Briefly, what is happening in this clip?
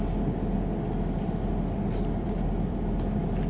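Class 158 diesel multiple unit 158816 running steadily, heard from inside the carriage: a constant engine and running drone with a few faint clicks.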